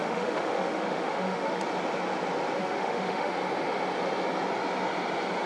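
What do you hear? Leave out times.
Airbus A320's auxiliary power unit running steadily while the airliner is parked at the stand: a constant roar with a steady low hum and a high whine, unchanging in pitch.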